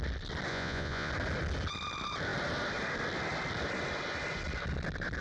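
Harsh industrial noise track: a dense wall of distorted noise with heavy low rumble, with a short buzzing pitched tone about one and a half seconds in.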